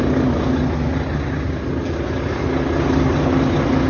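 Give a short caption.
Volvo FH500 truck's 13-litre six-cylinder diesel engine running steadily.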